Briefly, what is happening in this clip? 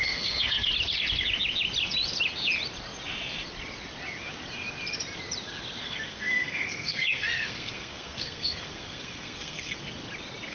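Several songbirds singing and chirping around the crossing, with a few brief low rumbles in between.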